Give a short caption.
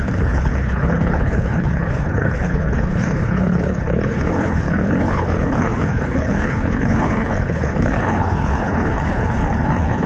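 TM 250 dirt bike engine running at a steady, low pace, heard from on board.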